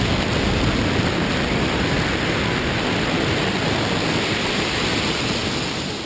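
Freefall wind rushing over a camera's microphone during a tandem skydive: a steady noise that fades away near the end.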